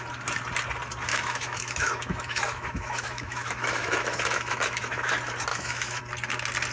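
Snack eating: plastic chip bags crinkling as they are handled and chips crunching, in irregular crackly clicks, over a steady low hum.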